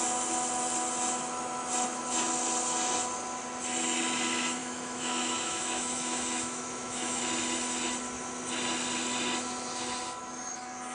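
Metal lathe running with a tool cutting a spinning metal bar: a steady motor and gear hum under a high cutting hiss. The hiss comes and goes about every second and fades out near the end, leaving only the hum.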